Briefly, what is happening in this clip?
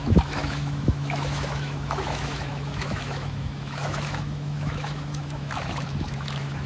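Legs wading through shallow seawater with light, irregular splashes.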